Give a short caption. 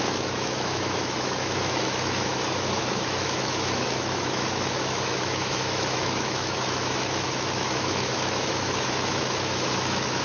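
Two Rolls-Royce Merlin V-12 engines of a de Havilland Mosquito idling steadily on the ground, with an even low throb.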